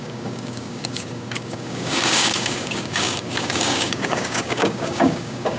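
Needle-nose pliers working a glow plug's harness connector loose inside a diesel cylinder head: a scraping rustle about two seconds in, then a few sharp clicks and knocks of metal tool and plastic.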